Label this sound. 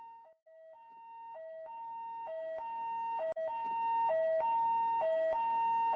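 ambulance siren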